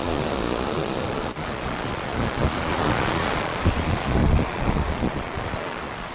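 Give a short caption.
Ocean surf washing onto the beach, with wind buffeting the microphone.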